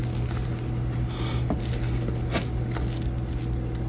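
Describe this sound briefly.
Soft rustling and light taps of a paper towel being pressed and rubbed with fingertips over a glued piece of cardstock, over a steady low hum.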